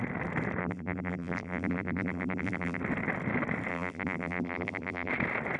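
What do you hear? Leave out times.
Storm-force wind blowing hard across the microphone on a sailing yacht's deck, mixed with the rush of breaking seas. Loud and steady.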